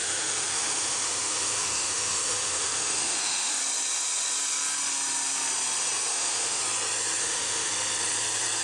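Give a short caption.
Dyna Digger power shovel's small two-stroke engine running hard as its reciprocating blade cuts palm roots in the soil. The engine note swings up and down in pitch in slow arcs several times as the blade works.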